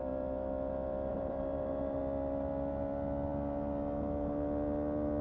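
Honda CB125T's 124 cc parallel-twin engine running under way with its air cleaner and silencer removed: a steady note that rises slowly in pitch as it pulls in one gear. It is running well.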